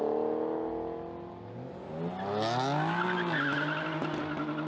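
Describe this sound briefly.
Performance car engines accelerating hard in a series of separate runs, each revving up and dropping back at every gear change.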